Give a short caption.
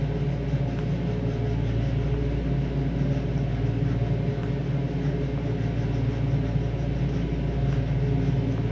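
A steady low mechanical hum made of several constant tones, running evenly without change.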